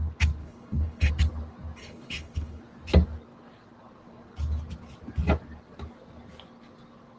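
Pastel tapping and stroking on gesso-coated watercolour paper on an easel: a series of irregular light knocks and short scratches, each with a dull low thump from the board. They stop about five and a half seconds in.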